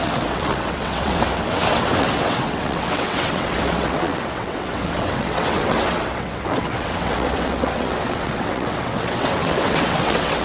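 Sea water rushing and splashing along the bow of a moving boat, with wind buffeting the microphone.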